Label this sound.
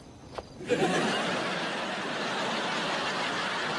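audience laughter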